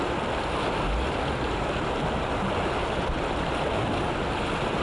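Steady rush of river rapids: fast whitewater churning past, an even noise with no breaks.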